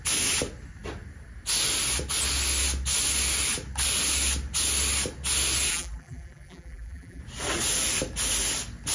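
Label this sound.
spray gun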